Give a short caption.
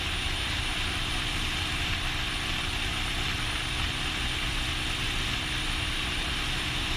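A 40-year-old custom Triumph motorcycle's engine running at a steady cruising speed, under a loud, even rush of wind over the camera's microphone.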